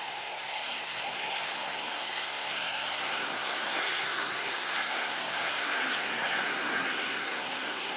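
Steady outdoor background hiss with no clear source, with a single click about halfway through and a short high chirp right at the end.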